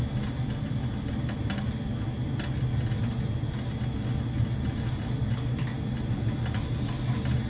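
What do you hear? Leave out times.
Steady low rumble and hum of an Atmos wood-gasification boiler running while it gasifies a fresh load of wood, with a few faint ticks.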